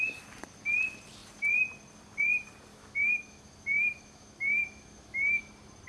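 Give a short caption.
Steady high-pitched insect drone with scattered rustles and snaps of dry grass underfoot.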